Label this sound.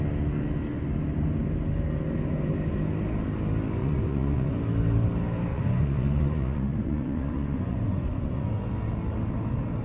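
traffic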